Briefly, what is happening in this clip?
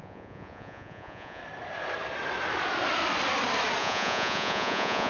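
Blue Angels F/A-18 Hornet jets roaring past in formation. The jet noise dips for a moment.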